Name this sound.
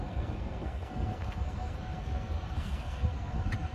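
tram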